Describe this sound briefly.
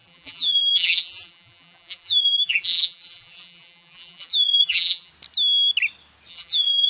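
Bird-lure recording of the prenjak kepala merah ('red-headed prenjak'), its 'tirr tiirr' call repeated over and over.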